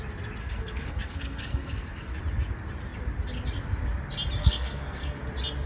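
Small birds chirping in short, scattered high calls, busiest about two-thirds of the way through, over a steady low rumble.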